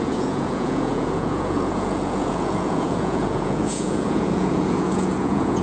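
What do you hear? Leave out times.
Heavy diesel trucks driving slowly past one after another, each engine giving a steady drone under tyre and road noise.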